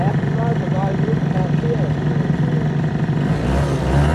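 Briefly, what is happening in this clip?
A steady, low engine hum like an idling vehicle.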